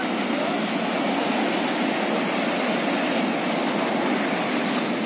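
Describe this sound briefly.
Ocean surf: waves breaking and washing up the sand, a steady rushing noise.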